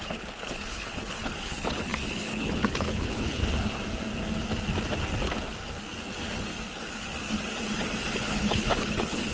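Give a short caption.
Mountain bike riding down a steep rocky dirt trail: tyres rolling over sand and sandstone steps, with the bike knocking and rattling over the bumps and drops.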